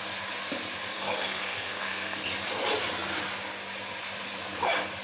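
A steel ladle stirring thick, simmering chicken masala in a steel pressure cooker pot, with a few short scrapes against the pot over a steady low hiss.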